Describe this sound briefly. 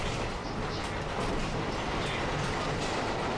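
JR East 719 series electric multiple unit running along the track: a steady rumble and hiss of wheels on rail, with wheel clicks over rail joints at irregular intervals.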